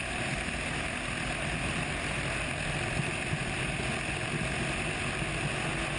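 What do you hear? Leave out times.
Racing kart engine running hard through a lap, heard from a camera mounted on the kart.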